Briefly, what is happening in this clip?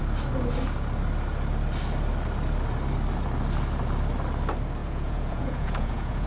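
Diesel dump truck engine running steadily as the truck backs in slowly.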